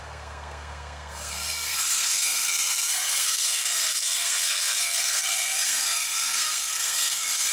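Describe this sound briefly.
Heavy truck engine running.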